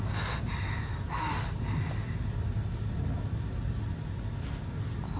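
Crickets chirping: a steady high trill in quick even pulses, over a low steady hum.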